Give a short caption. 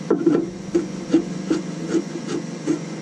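Bumper-guard bracket hardware being fitted to a pickup's frame by hand: a few sharp metal knocks.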